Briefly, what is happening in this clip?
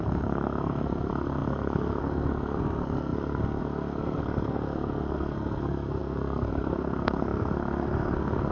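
Tao Tao TBR7 motorcycle's small single-cylinder engine running steadily under way.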